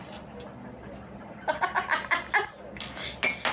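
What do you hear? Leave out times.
Contents of a handbag clinking and clattering as someone digs through it.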